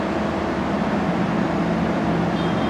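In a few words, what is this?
diesel train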